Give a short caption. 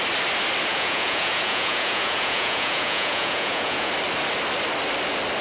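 Steady, loud wind roar over the microphone of a camera mounted on a Kawasaki ZX-10R sportbike riding at speed, with no distinct engine note standing out and no change in level.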